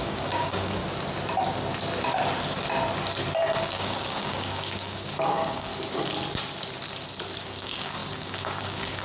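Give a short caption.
Cut okra sizzling in hot mustard oil in a kadai as it is tipped in and stirred with a wooden spatula.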